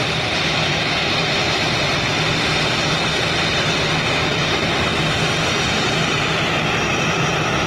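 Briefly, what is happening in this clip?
Jet engines of an Airbus A320-family airliner running as it rolls along the runway.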